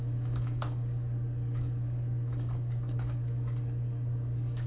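Computer keyboard keys typed lightly and unevenly as a single word is entered, each keystroke a faint short click, over a steady low electrical hum.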